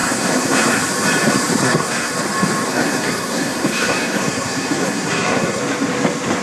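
Southern Pacific 2472, a 4-6-2 steam locomotive, running along the track, heard from its cab: a steady clattering rumble with hiss and faint high whines that come and go.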